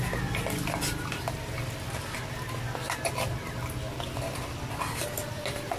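Eating sounds: a plastic spoon clicking and scraping in a paper takeout box, as scattered soft clicks over a steady low hum.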